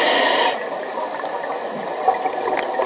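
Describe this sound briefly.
Scuba diver breathing through a regulator underwater.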